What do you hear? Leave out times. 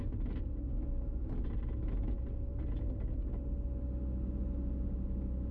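Caterpillar excavator running under load, heard from inside the cab: a steady diesel rumble with a constant whine over it. Several sharp clunks and scrapes mark the bucket digging through snow and dirt.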